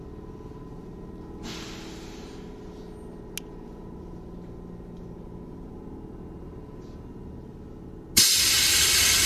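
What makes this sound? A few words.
electric train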